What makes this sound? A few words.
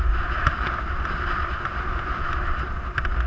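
skis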